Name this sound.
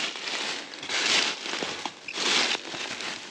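footsteps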